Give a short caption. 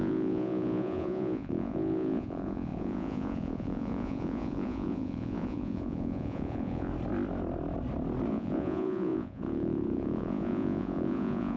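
Motocross bike engine running hard under the rider, its pitch rising and falling over and over as it revs up and drops back between sections of track.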